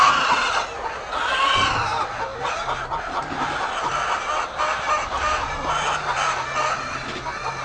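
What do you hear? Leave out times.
A large flock of white laying hens clucking and calling over one another in a dense, continuous chorus.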